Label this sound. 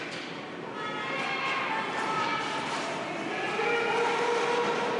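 whistle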